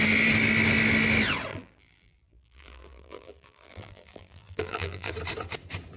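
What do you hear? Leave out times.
Breville Mini Wizz mini food processor chopping falafel mix with herbs and onion into a paste: a few short bursts.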